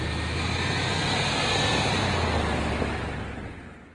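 Range Rover Sport SUV driving past, engine and tyre noise swelling to a peak about two seconds in, then fading out near the end.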